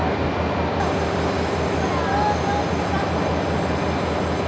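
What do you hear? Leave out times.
Taiwan Railway R100-class diesel-electric locomotive idling, its engine running at an even, steady level.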